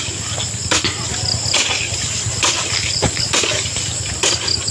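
A hand digging tool chopping into the soil at the bottom of a pit, seven strikes a little under a second apart, over steady cricket chirping.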